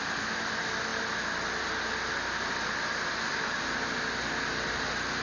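A steady, loud mechanical drone with a high whine in it, running without change.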